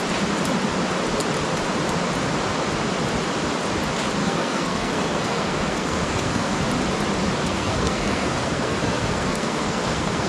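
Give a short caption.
Steady rushing murmur of a shallow river, with a handful of faint, sharp crackles from split wood burning in a metal fire bowl.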